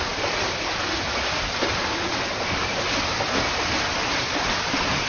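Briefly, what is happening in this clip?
Water splashing and streaming steadily off the paddles of a turning wooden water wheel into the water below.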